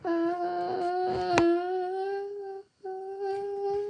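A person humming long, steady held notes. The first note stops a little under three seconds in and the second begins right after. A single light click sounds about one and a half seconds in.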